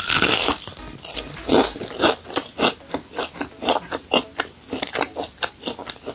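Bite into a crispy deep-fried squash fritter (kalabasa okoy), with a loud crunch about half a second in and a sharp crack near the middle. Then steady crunchy chewing follows, about four crunches a second, close to the microphone.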